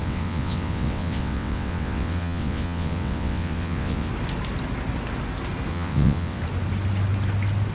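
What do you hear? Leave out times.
Rain and wet-road noise over the low rumble of a BMW M550i's twin-turbo V8 as the car drives, with scattered small ticks of raindrops.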